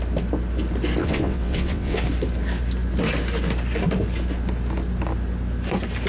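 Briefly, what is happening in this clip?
Kitten scrabbling and pouncing around a cardboard box.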